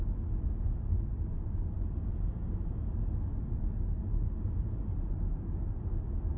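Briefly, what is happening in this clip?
Steady low rumble of a car driving in town, its engine and tyre noise heard from inside the cabin, with a few faint ticks now and then.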